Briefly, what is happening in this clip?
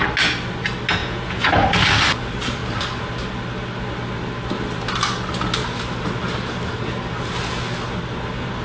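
A few light clicks and knocks as the track saw and its guide rail are set on the slab.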